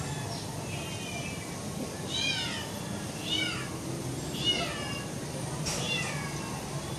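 A cat meowing again and again, about once a second, each meow falling in pitch, over a steady low background hum.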